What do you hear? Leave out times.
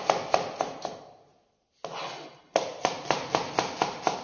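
Chef's knife chopping small red onions on a plastic cutting board.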